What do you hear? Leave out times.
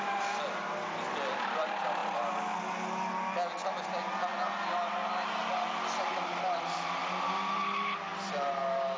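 Several Euro Rod race car engines running hard together as the pack laps the oval, their pitch rising and falling as they come off and on the throttle through the bends.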